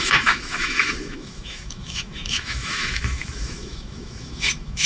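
Small screwdriver tip scraping and tapping lightly against a brass crankcase half while assembly lube is dabbed onto the main journals: a sharp click just after the start, faint rubbing, and a few light ticks near the end.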